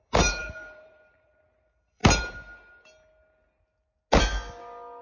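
Three pistol shots from a Smith & Wesson M&P Shield Plus, about two seconds apart. Each is followed by the ring of a steel plate target being hit. The third shot sets ringing a plate with a different pitch.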